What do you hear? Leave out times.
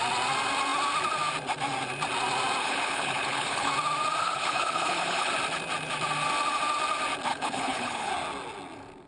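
Radio-controlled car driving fast over pavement: its motor and gears whine, the pitch rising as it speeds up, dipping and rising again with the throttle.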